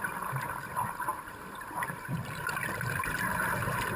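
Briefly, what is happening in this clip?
A scuba diver breathing through a regulator underwater.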